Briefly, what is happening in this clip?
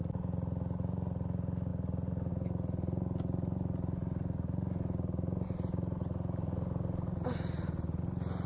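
Dirt bike engine running at low speed as the bike is ridden slowly along a wooded trail.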